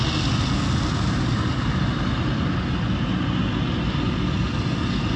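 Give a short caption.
Distant maize-harvesting machinery, a forage harvester and tractors with trailers, running as a steady drone across the field.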